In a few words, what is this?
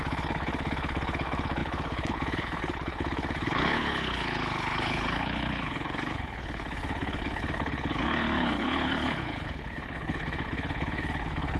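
motorcycle engine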